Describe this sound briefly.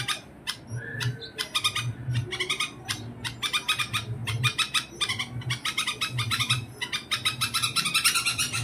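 Red-vented bulbuls calling at the nest.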